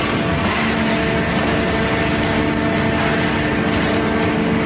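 Automatic horizontal waste-paper baler and its chain conveyor running: a steady machine hum with several held tones over a continuous rattling hiss.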